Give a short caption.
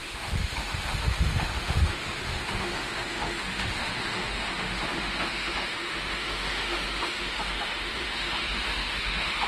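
Steady heavy rain hissing down on wet pavement and puddles during a thunderstorm.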